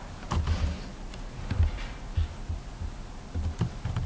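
A few faint, scattered computer keyboard key presses, short clicks with soft low thumps, a second or so apart.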